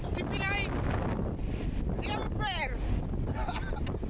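Rumble of a moving vehicle with wind buffeting the phone's microphone, while people's voices are raised twice in short, sweeping calls.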